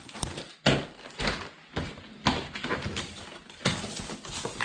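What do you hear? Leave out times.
Clear plastic packing tape on a cardboard box being slit and torn, and the stiff cardboard flaps being pried apart and pulled open, in an irregular run of scraping, crinkling and thumping noises.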